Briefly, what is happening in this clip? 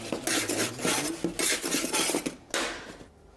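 Baked Scotch pies being lifted and slid across a baking tray, with a knife blade scraping under them: a run of short scrapes and clatters, the pies being checked on the bottom to see they are cooked.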